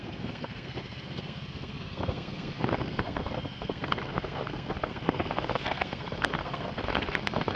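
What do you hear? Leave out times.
Ducati Multistrada motorcycle engine running as the bike rides off slowly, with wind buffeting the microphone.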